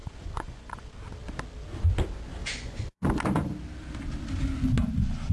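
Scattered light knocks and clicks with handling rustle, a low thump about two seconds in and a sharp knock near the end; the sound drops out briefly once, partway through.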